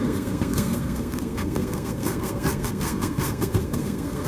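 Abrasive pad scrubbing surface rust off the steel hammer and frame of an H&R Model 732 revolver in quick back-and-forth strokes, several a second.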